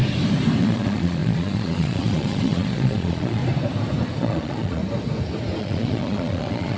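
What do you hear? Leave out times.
ER2K electric multiple unit (ER2K-1228) drawing into the platform.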